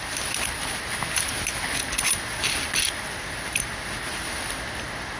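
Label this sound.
metal tools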